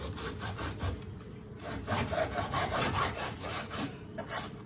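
Chef's knife sawing back and forth through a rack of raw ribs between the bones, the blade rasping on a wooden cutting board in a run of quick repeated strokes.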